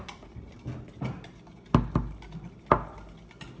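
A spoon stirring borax into hot water in a measuring cup, knocking against the cup in about four sharp clinks.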